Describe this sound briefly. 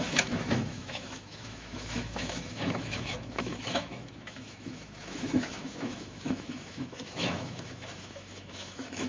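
Dry straw rustling and crackling in a rabbit's nest box as a pregnant doe shifts and noses about in her nesting straw, with irregular small taps.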